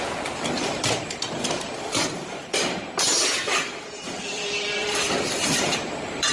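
Metal clanks and knocks as a steel tube is handled at a tube-bending machine: several sharp knocks, the loudest about three seconds in, over steady factory background noise.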